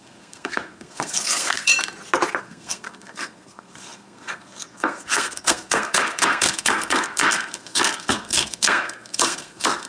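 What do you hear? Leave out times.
Kitchen knife slicing green peppers on a wooden cutting board. A few scattered cuts come after a short lull.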